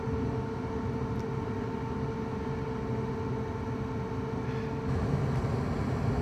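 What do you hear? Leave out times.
Two-stage gas furnace starting up: its variable-speed draft inducer runs with a steady whine.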